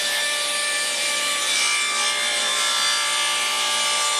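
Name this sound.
table saw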